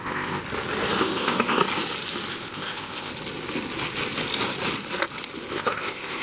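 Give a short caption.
A plastic bag of ice being emptied into a cooler: the bag crinkles and rustles as the ice cubes slide out and clink, a steady rustle dotted with many small clicks.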